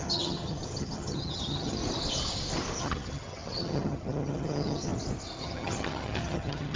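Go-kart running at racing speed with a steady low rumble, its tyres squealing on the smooth concrete floor as it corners, loudest from about half a second to two and a half seconds in. A few sharp clicks or knocks come in near the end.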